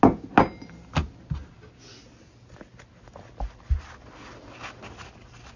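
A stack of trading cards knocked against a tabletop, two sharp taps about half a second apart near the start and softer knocks after, then the light rustle of the cards being handled.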